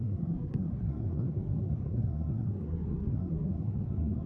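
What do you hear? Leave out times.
Steady cabin noise of a Boeing 787-9 airliner in flight: the low, even rumble of airflow and engines heard from inside the passenger cabin.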